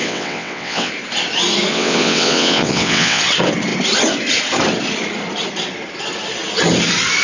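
Radio-controlled monster truck's electric motor whining up and down with the throttle as the truck drives and wheelies, its tyres scrubbing on a bare concrete floor. The sound gets suddenly louder about six and a half seconds in.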